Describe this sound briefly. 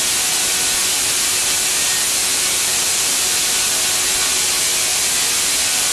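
Tesla coil firing.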